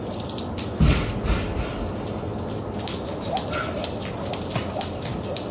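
Jump rope slapping a concrete floor with each turn, about two sharp slaps a second, starting about half a second in. A heavy thud about a second in is the loudest sound.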